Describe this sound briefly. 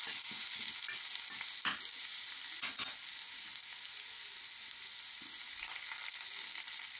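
Tempering of ghee, mustard seeds, cumin, dried red chillies, curry leaves and chopped garlic sizzling in a small steel pan: a steady frying hiss with scattered crackles and pops.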